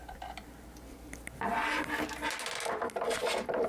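A screwdriver scraping as it turns a screw out of the metal base of a Salton milk frother, starting about one and a half seconds in. It is followed by a quick run of small clicks and metallic taps as the loose screws and the screwdriver are handled and set down.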